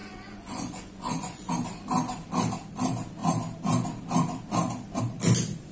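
Tailor's scissors cutting through cotton blouse fabric on a cutting table, a steady series of snips about two to three a second, with a louder clack near the end.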